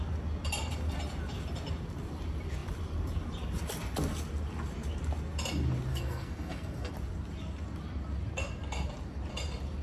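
Outdoor street ambience: a steady low rumble with scattered sharp clinks and knocks, the loudest about four seconds in.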